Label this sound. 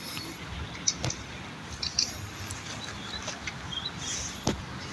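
click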